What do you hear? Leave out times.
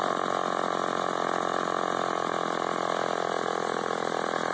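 Ram Tools Deluxe RC-18D chainsaw's two-stroke engine idling steadily after a cut.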